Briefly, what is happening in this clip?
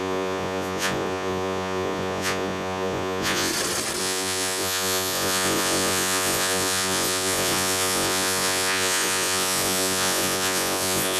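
Arc welding the forged scroll legs onto a steel table frame.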